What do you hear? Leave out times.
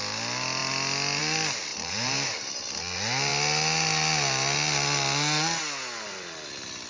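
Stihl chainsaw idling.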